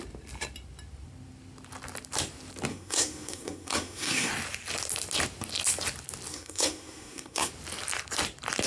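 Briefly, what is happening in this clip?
Glossy slime being squeezed, stretched and pressed by hand: an irregular run of sticky pops, clicks and crackles, with short pauses between handfuls.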